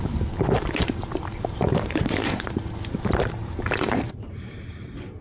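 A person gulping a drink from a plastic bottle: an irregular run of swallows and small clicks that stops a little after three and a half seconds in.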